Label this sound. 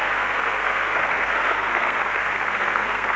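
applause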